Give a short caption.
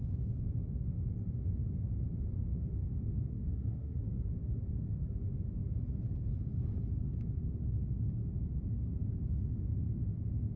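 Steady cabin noise of an Airbus A330-300 airliner descending towards landing: a loud, even rumble of engines and airflow heard through the fuselage, with a steady hum running through it.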